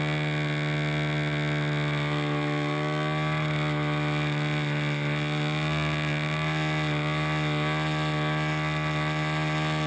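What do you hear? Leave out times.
An RC Cub model airplane's motor and propeller running steadily at cruise in flight, heard from inside the fuselage.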